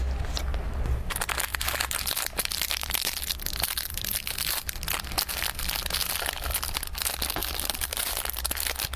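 Thin plastic wrapper of a small packaged cake crinkling and rustling as it is opened by hand, a dense run of crackles from about a second in until about nine seconds, over a steady low hum.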